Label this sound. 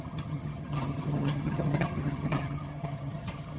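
train wheels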